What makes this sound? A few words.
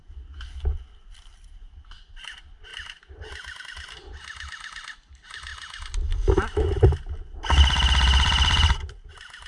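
airsoft gun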